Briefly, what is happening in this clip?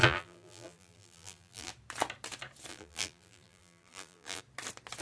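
Tarot deck being shuffled by hand, overhand: a quick, uneven run of light card slaps and clicks.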